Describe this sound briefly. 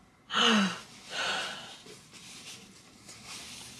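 A woman's excited gasps and breathy squeals of delight: four short bursts, some sliding down in pitch.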